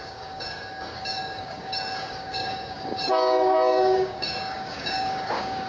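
Model diesel locomotive running on a tabletop layout: a steady whine with light regular clicks a little under twice a second. About three seconds in comes a horn blast lasting about a second from the model's sound system, the loudest sound here.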